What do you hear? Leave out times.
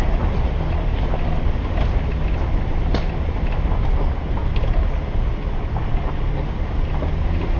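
Jeep driving on a dirt and gravel trail: a steady low engine and road rumble with scattered clicks and knocks from the tyres over stones.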